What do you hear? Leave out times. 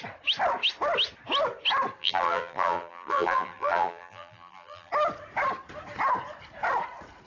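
Two young hog dogs barking rapidly and without let-up as they bay a hog cornered in the pen. The barks overlap.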